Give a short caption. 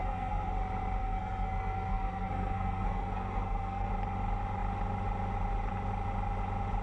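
Motorcycle engine running steadily at cruising speed, with road and wind noise.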